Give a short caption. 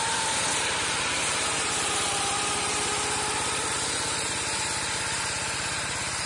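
Engine of a two-wheel walk-behind hand tractor rigged as a land-clearing mower, running continuously under load as it cuts through brush. Its pitch rises and falls slowly as the load changes.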